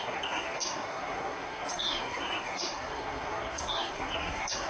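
Small songbird chirping over a steady background hiss: the same short phrase, a falling chirp followed by a few quick notes, repeats three times about every two seconds, like a looped nature ambience.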